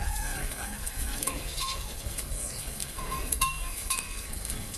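Goats in a pen bleating faintly, two short arched calls in the first second and a half, over a steady low rumble with a few small clicks.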